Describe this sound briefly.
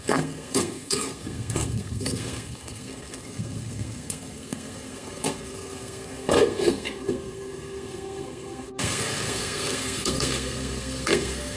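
A metal spoon stirring a chicken curry in a metal kadhai, with about ten sharp clinks and scrapes of the spoon against the pan over a low sizzle of the thick gravy cooking.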